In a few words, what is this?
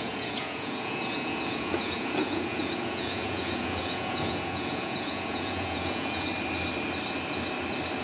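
film machine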